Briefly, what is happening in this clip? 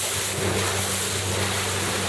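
Wind on the microphone and water splashing around a boat on open water, with a low steady motor hum.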